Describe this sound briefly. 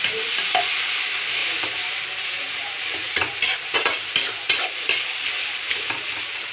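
Chopped tomato, onion and spring onion sizzling in hot oil in an aluminium wok, with a metal spatula scraping and clicking against the pan in several spells as they are stirred.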